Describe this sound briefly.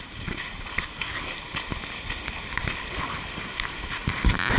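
Rush of a swollen, muddy stream with irregular splashes and knocks as someone moves through the water.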